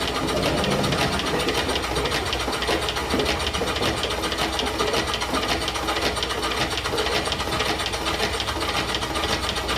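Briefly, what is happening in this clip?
Small duplex steam pump running under steam, its pistons clicking and knocking in a steady rhythm.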